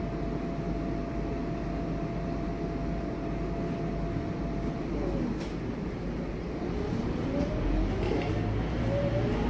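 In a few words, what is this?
bus engine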